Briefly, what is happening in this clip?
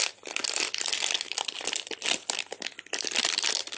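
Clear plastic piping bag crinkling and tearing as it is peeled off a lump of slime.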